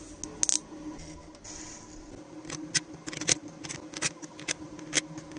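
Irregular sharp clicks of small 3D-printed plastic parts being handled and set down on a hard table, over a steady low hum.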